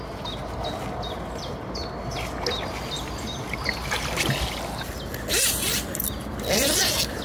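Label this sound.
retainer sling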